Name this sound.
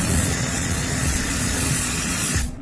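aerosol spray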